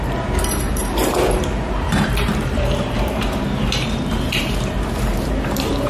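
Wet squishing and sticky clicks of fingers mixing rice and curry on a steel plate, with a few sharp clicks, the loudest about a second in.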